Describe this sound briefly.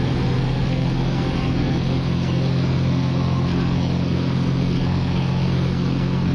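Diesel railcar running, heard from inside the carriage: a steady engine drone under track and running noise.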